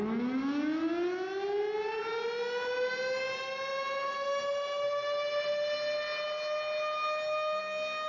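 Factory siren winding up: its pitch rises steeply from low, then levels off into a loud, steady wail that cuts off suddenly at the end.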